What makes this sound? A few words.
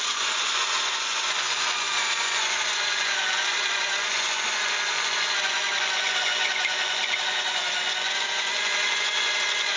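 electric drill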